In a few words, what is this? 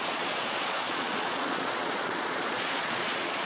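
ocean waves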